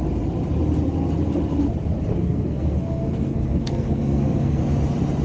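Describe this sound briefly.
Bus engine and road noise heard from inside the passenger cabin of a moving bus: a steady low drone with engine tones that rise and fall a little.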